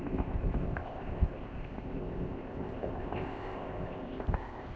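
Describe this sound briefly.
Rough sea washing and sloshing around a camera held at the water surface.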